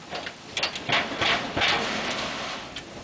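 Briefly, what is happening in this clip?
Irregular knocks and rattles of something loose on the outside of the house banging in the hurricane wind.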